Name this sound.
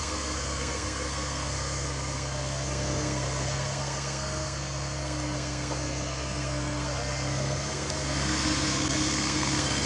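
excavator engine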